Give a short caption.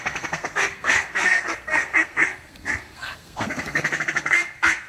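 Fast, continuous mallard quacking and chatter, many quacks overlapping.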